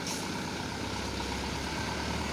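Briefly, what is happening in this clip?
Truck engine running as the truck comes closer, the low rumble growing steadily louder.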